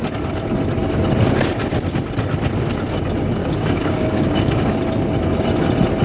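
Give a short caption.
Cat D5K LGP bulldozer's diesel engine running steadily while its steel tracks clatter as the machine travels, heard from inside the cab.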